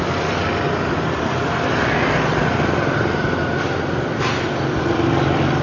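Steady city street traffic: motorbikes and cars running and passing.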